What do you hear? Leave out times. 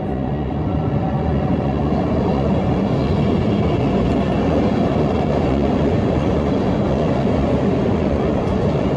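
Stadler KISS ESh2 double-deck electric train running past close by.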